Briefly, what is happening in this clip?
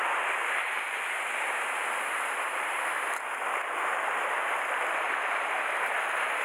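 Steady rush of sea water surging and foaming against the shore rocks.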